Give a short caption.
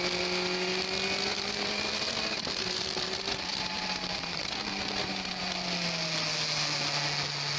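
Motorcycle engine at track speed, heard from an onboard camera with heavy wind noise over it. The engine note holds, drops and climbs again several times with throttle and gear changes.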